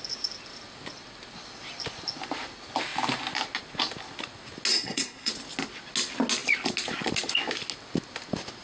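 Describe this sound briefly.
A cat's paw tapping and scratching at the glass face of a framed butterfly clock lying on carpet.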